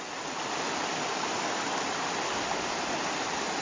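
Shallow creek water rushing steadily over rocks, growing a little louder in the first second and then holding even.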